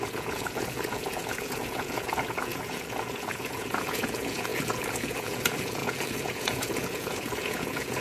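Beans and vegetables boiling in an open aluminium pressure-cooker pot: a steady bubbling hiss with many small crackles and pops.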